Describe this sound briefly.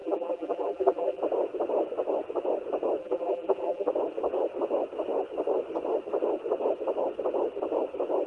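Fetal heartbeat through the speaker of a Sonoline B pocket fetal Doppler, a fast, even pulsing at about 140 beats a minute. A couple of short knocks come from the probe being handled.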